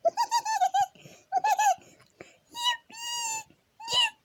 Sound effects > Human sounds and actions
Cute Aroflux Drop
The voice of Honor 7A was recorded in a cute, high-pitched, girly manner.